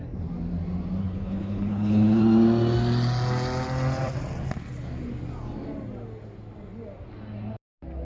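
Race car accelerating hard past on a hillclimb course, its engine note climbing steadily in pitch. It is loudest about two and a half seconds in and fades as the car moves away.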